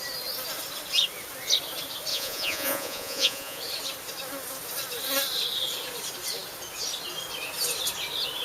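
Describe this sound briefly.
Insects buzzing close to the microphone, the hum wavering in and out. Small birds chirp now and then in the background.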